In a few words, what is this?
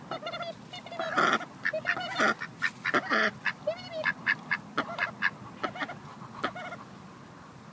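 duck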